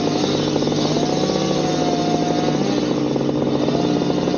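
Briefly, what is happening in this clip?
Steady drone of a running engine, most likely the skylift truck's engine powering the boom.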